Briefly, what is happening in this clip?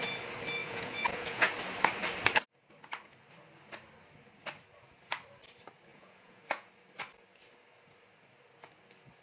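Knife tapping against a plastic cutting board while a red bell pepper is chopped, a few taps at a time, over a steady room hum.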